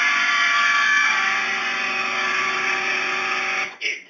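Electric guitar played through an amplifier: a chord left ringing and sustaining steadily, which cuts off suddenly near the end.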